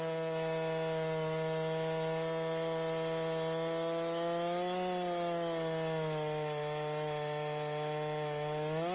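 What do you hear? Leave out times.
Husqvarna 395XP two-stroke chainsaw on a Granberg Alaskan mill, running at high revs as it rips lengthwise through a fir log.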